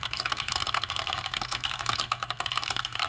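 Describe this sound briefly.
Fast, continuous typing on an X-Bows ergonomic mechanical keyboard with Gateron Brown tactile switches and stock keycaps: a dense stream of key clacks broken by a few short pauses.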